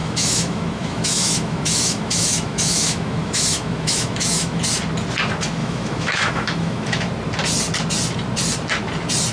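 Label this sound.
spray can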